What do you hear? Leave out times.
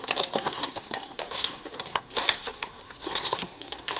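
Hands tossing oiled, spiced slices of sweet potato, potato and onion in a disposable aluminium foil pan: uneven crinkling of the thin foil and soft knocking of the vegetable pieces against it and each other.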